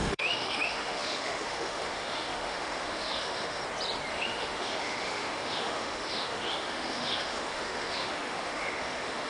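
Steady rush of muddy floodwater running over rocks and debris, with many short, high bird chirps over it.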